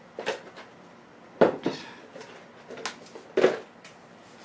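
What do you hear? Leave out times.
Pots and containers being handled and set down on a tabletop.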